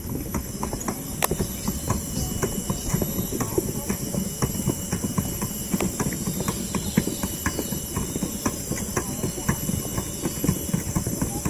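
Footsteps of several people walking along a paved path, an irregular patter of many steps.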